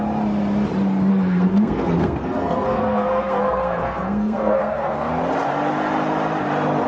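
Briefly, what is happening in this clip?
Drift car engine revving up and down with the throttle through a drift run, with tires squealing and skidding.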